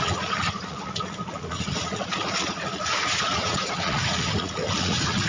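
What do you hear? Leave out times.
Outrigger fishing boat at sea: a steady low rumble with water sloshing and gusts of wind on the microphone.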